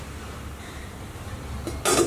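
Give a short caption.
Stainless steel lid put down onto a cooking pot again and again, each time a metallic clank with a short ring, some with a brief rattle as the lid settles on the rim.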